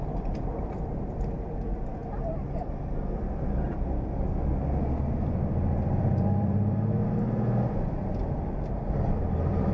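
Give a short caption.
A 1969 Ford Aero Willys driving, heard from inside the cabin: its inline-six engine runs steadily under road noise.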